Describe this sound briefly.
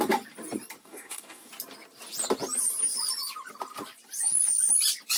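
Plywood whelping-box panels and foam floor mats being handled: scattered knocks and scrapes.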